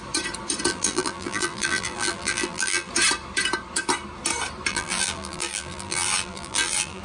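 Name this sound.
spoon scraping pot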